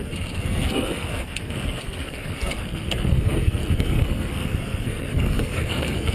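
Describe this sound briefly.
Wind buffeting the microphone and mountain bike tyres rolling over loose, dusty dirt and rock on a fast downhill run, with scattered knocks and rattles from the bike over bumps.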